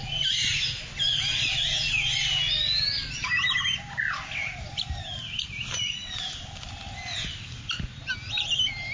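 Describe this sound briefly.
Many birds chirping and calling together.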